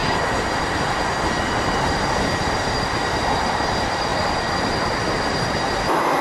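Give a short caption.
Jet engines of F/A-18 Hornet-family aircraft running steadily on a carrier flight deck: a loud rushing noise with high steady whining tones.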